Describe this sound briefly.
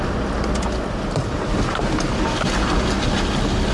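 Four-wheel-drive vehicle's engine running at low speed, heard from inside the cab, as it crawls over a rough dirt trail. The body rattles and knocks over the bumps.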